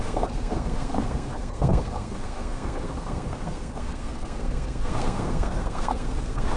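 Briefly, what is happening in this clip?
Toyota 4Runner creeping down a rocky, washed-out dirt trail: a low steady engine note under tyres crunching over gravel and rock. Irregular knocks and rattles come as the truck goes over bumps.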